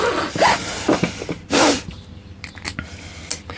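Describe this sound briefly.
Small file rasping across a brass Yale 8 key blank in quick, even strokes, cutting at pin position four where an impression mark showed.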